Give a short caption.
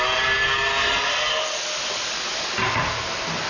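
Handheld angle grinder.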